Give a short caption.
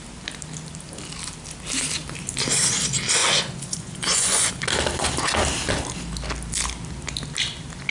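Close-miked chewing and biting of pizza, fries and fried chicken, with irregular crunches and a faint steady low hum underneath.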